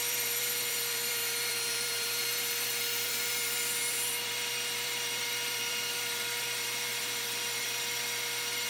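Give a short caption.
Table-mounted router running steadily alongside a dust-collection vacuum, a constant loud whine with a hiss and no break or change in speed.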